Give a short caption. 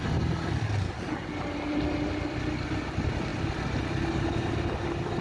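Motorcycle engine running as the bike rides along.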